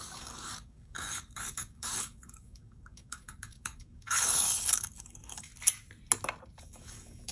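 A long silver-tone twisted-link metal chain necklace rustling and sliding as it is handled while its length is measured. The sound comes in several short scraping bursts, with a few sharp clicks in the second half.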